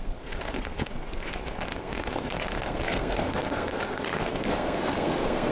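Rummaging in a bait box and handling a plastic-wrapped frozen bait close to the microphone: a run of rustles and sharp clicks over a steady low rumble.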